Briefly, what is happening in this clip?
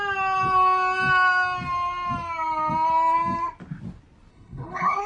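A cat yowling.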